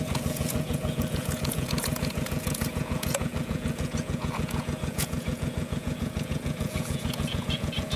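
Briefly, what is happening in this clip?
A small engine running steadily at idle, an even pulsed rumble with a constant hum, with a few brief high chirps over it.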